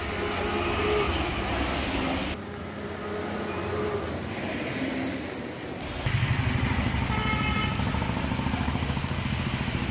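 Heavy truck's diesel engine idling, a steady low rumble that gets louder and more pulsing about six and a half seconds in.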